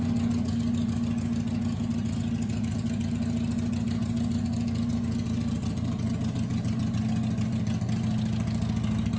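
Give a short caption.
2014 Harley-Davidson Sportster Iron 883's air-cooled 883 cc V-twin being started.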